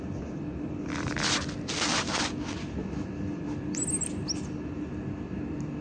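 A few short, high-pitched chirps about three and a half seconds in, over a faint steady hum, with brief rustling a second or two earlier.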